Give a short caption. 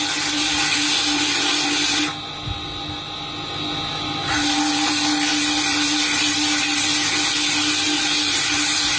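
A bead-making machine's spindle running with a steady hum, while a sapphire bead pressed against its spinning wet bit makes a loud grinding hiss.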